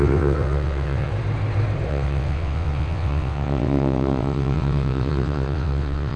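S197 Ford Mustang's engine and exhaust with a steady low rumble as the car rolls slowly away onto a truck scale, the sound gradually fading as it moves off.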